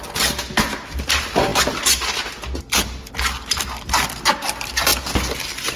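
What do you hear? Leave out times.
Irregular clicks, knocks and metal rattles from handling a new electric range and its wire oven racks.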